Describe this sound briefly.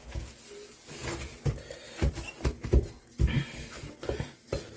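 A paper towel rubbing and buffing car polish over a white bathroom sink, with irregular soft rustles and light bumps of the hand against the basin.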